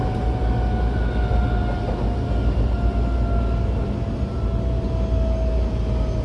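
Tokyo Metro 08 series train heard from inside the car: the whine of its Mitsubishi IGBT VVVF inverter and traction motors, a steady tone slowly falling in pitch as the train slows, over the low rumble of wheels on rail.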